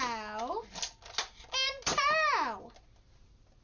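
A child's voice making falling "pow" shooting sounds, three times, with a few sharp clicks in between.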